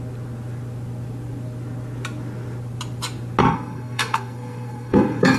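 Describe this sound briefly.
A metal knife clinking lightly against a glass measuring cup while stirring melted candy wafers.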